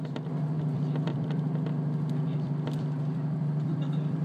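Cabin sound of a KiHa 54 diesel railcar under way: a steady diesel drone that grows a little louder about half a second in, with scattered clicks and rattles from the running train.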